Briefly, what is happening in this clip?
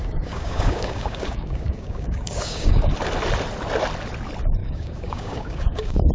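Wind buffeting the camera microphone with a steady low rumble, while seawater washes and splashes against the breakwater in hissing surges.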